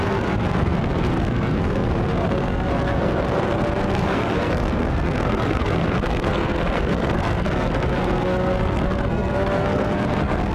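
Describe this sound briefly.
Formula Easter single-seater race car's engine running hard on track, its pitch climbing again and again and falling back between climbs as it shifts through the gears. Loud, with a dense rush of wind on the onboard microphone.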